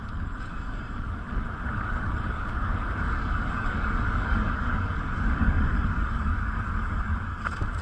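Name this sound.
electric scooter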